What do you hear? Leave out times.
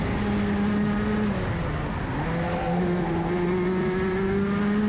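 Onboard sound of a Rotax DD2 kart's 125 cc single-cylinder two-stroke engine at racing speed: the engine note climbs steadily along the straights and falls away into the corners, with several sudden drops in pitch.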